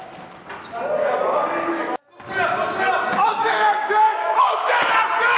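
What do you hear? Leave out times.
Basketball bouncing on a gym floor during play, mixed with players' voices, in a hall's echo.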